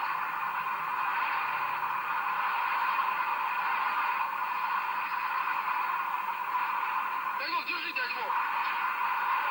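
A steady, tinny hiss with an indistinct murmur in it, and a short voice-like sound about eight seconds in.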